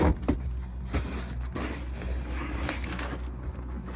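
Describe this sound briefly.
Chocolate Labrador worrying a cardboard box with his mouth, shaking it and pushing it about on paving slabs: irregular crumples, scuffs and knocks of cardboard, coming in scattered bursts.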